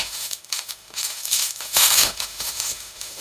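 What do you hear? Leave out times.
A cardboard box being opened by hand: irregular ripping and scraping of packing tape and cardboard, with crinkling between, in bursts separated by short pauses.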